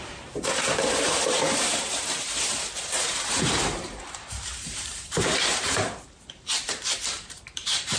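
Vegetable peeler scraping the skin off a raw potato in a series of short, uneven strokes.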